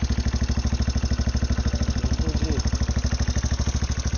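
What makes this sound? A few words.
ATV engine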